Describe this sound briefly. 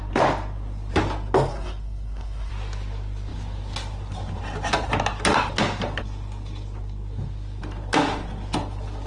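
Hands handling a metal computer tower and the parts inside it: scattered knocks, clicks and rattles of the sheet-metal case, cables and components, over a steady low hum.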